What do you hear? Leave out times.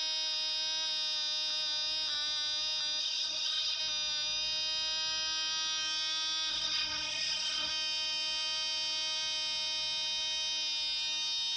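Cox Tee Dee .020, a tiny two-stroke glow engine in a model biplane, running at high speed on the ground as a steady high-pitched buzz.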